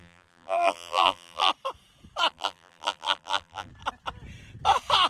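A person laughing hard in clusters of short, high-pitched, breathless bursts, several a second, with a few pauses between them.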